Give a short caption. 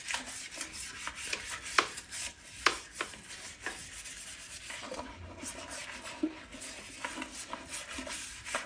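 Toilet brush scrubbing a porcelain toilet bowl: stiff bristles scraping and swishing against the bowl and through the water, with frequent sharp taps of the brush against the porcelain.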